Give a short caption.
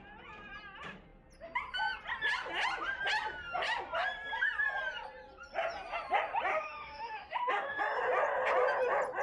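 Many kenneled dogs howling and whining together in an overlapping, wavering chorus of cries, with barks and yips mixed in; it starts abruptly and keeps up loudly throughout.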